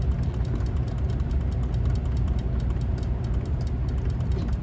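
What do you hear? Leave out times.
Steritest Symbio peristaltic pump running steadily, a low hum with a fast, fine rhythmic ripple from its rollers drawing media through the tubing.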